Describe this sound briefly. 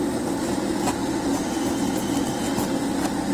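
Steady mechanical hum.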